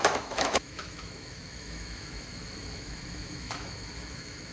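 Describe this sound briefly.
A metal utensil clattering and scraping against a stainless steel pot as spaghetti is stirred into boiling water.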